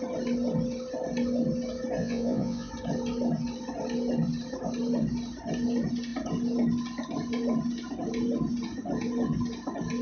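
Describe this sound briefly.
Canon G-series ink-tank inkjet printer printing a sheet of glossy photo sticker paper: the print-head carriage shuttles back and forth in a steady, repeating rhythm of short passes as the sheet advances.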